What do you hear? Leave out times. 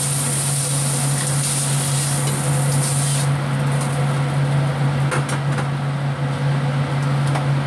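Shrimp sizzling in a hot steel wok as it is stirred with a spatula, with a few knocks of the spatula on the wok.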